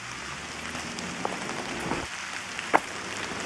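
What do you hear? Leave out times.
Steady hiss of rain falling on forest foliage.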